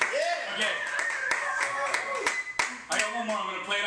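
Scattered clapping from a small audience, with voices calling out over it; a man starts talking about three seconds in.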